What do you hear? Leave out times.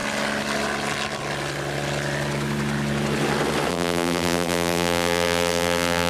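Bell 47 helicopter's piston engine and two-blade main rotor running steadily as it flies low on crop-spraying runs. Its pitch slides up and down as it passes.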